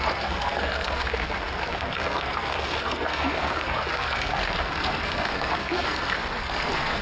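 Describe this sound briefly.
Shallow creek water running and trickling steadily.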